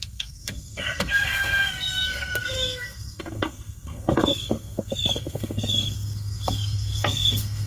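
Metal clicks and clinks from a spring tool working the steel hold-down and return springs on a drum brake's shoes and backing plate. One loud clank comes about halfway through, followed by a quick run of rattling clicks. Birds call throughout: a long call about half a second in, then a short chirp repeated about twice a second, and a steady low hum comes in near the end.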